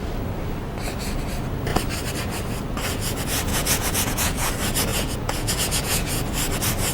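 Paintbrush scrubbing oil paint onto a stretched canvas in many quick, short strokes, a faint repeated scratching that picks up about half a second in.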